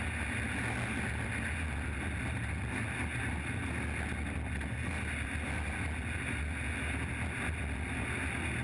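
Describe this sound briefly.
Trophy truck driving fast over desert dirt and gravel: a steady engine drone mixed with tyre, gravel and wind noise, picked up on a camera mounted on the chassis by the rear wheel.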